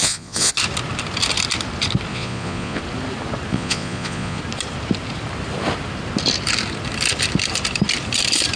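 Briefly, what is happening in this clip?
Folding tent poles being unfolded and their sections snapped together: a run of light clicks and clacks with rattling, mixed with rustling of the tent fabric and dry grass.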